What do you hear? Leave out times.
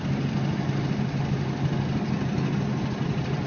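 1959 Ford Thunderbird's V8 engine running steadily as the car drives along, heard from inside the cabin over road noise.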